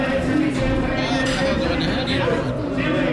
Sheep Auction, Kirkby Stephen, Cumbria, UK - Sheep auction at Kirkby Stephen auction mart
This was a recording I made in Cumbria in early 2012 for the exhibition I was making for Rheged's 'Wonder of Wool' exhibition. It features the sounds of a live sheep auction. The loud punctuating sounds are what looked like a huge cow shin bone being used as a gaffle. As you can hear, the proceedings are amplified, and the speed of the auction is impressive. I couldn't follow what was happening at all! Recorded rather craftily with Naiant X-X microphones pinned on the outside of a rucksack which I just dumped on the floor in front of me. Not great quality but gives some sense of the rhythm and pace at one of these events.